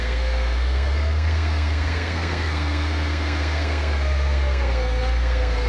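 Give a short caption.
Heavily overloaded dump truck's diesel engine pulling away under load: a deep, loud rumble with a faint whine that wavers up and down.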